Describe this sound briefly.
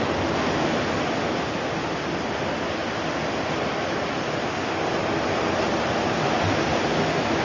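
Ocean surf.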